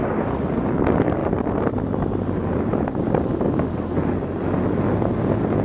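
Wind rushing over the microphone of a motorcycle riding at road speed, with the motorcycle's engine giving a steady low hum underneath.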